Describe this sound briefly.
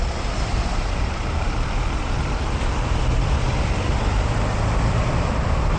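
Town-centre road traffic.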